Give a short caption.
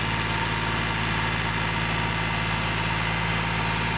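John Deere 3035D compact tractor's three-cylinder diesel engine running steadily at a constant speed.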